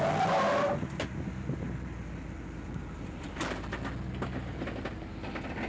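Lifted Jeep Grand Cherokee's engine running under load as it crawls through a rock crevice, with a loud harsh squealing burst that stops about half a second in, followed by scattered knocks of tires and body against rock.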